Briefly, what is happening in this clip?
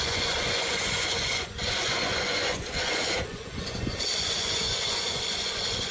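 Electric woodworking tool running with a steady motor hum.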